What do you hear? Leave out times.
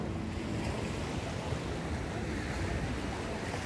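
Small waves of a calm sea washing and lapping, with a steady low wind rumble on the microphone.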